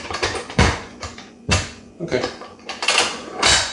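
Tilt-head stand mixer being handled: several sharp clacks and knocks as its head is lowered and locked down over the steel bowl, the loudest near the end.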